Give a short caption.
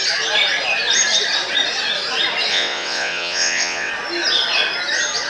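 Several caged white-rumped shamas singing at once: a dense, unbroken tangle of bright chirps, whistles and trills that overlap one another.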